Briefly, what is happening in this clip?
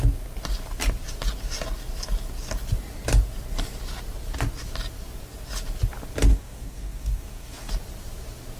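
Stacks of baseball trading cards being leafed through and dealt by hand: card stock sliding and rustling, with scattered light clicks and taps as cards are snapped over and set down on piles.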